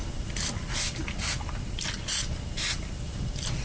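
Spray bottle of leave-in hair detangler spritzed onto hair: a series of short, faint hisses, about one every half second.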